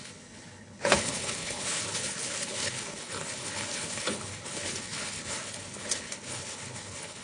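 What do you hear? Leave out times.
An egg omelette sizzling in a non-stick frying pan.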